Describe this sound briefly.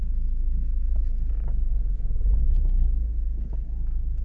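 Busy pedestrian street ambience: a steady low rumble throughout, with faint chatter of passing shoppers.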